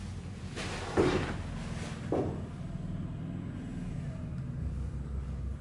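A steady low hum with a few hollow thumps or knocks at irregular intervals, the loudest right at the start.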